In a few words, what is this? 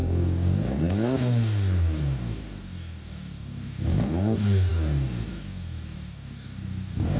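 car exhaust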